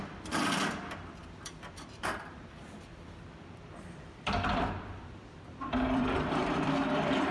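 Steel pipe clamps on a glued-up wood panel clanking as the clamped panel is lifted: a sudden loud clatter about four and a half seconds in, then a steady rattle as it is carried.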